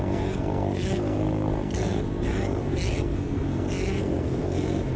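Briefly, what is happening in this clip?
Dirt bike engines running hard under way.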